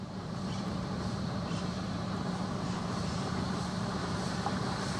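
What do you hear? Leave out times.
Steam locomotive 620 hauling its train as it approaches and passes, with a steady rumble that grows louder as the engine draws near.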